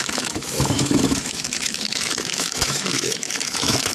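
Clear plastic packing bag crinkling and rustling as a car amplifier is handled in it, with one sharp click about two-thirds of the way through.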